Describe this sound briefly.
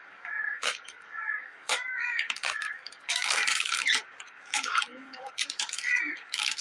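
Close-miked eating sounds: a crisp papad snapping and crunching in a string of sharp cracks at irregular intervals, along with wet sounds of rice and dal being mixed by hand and chewed.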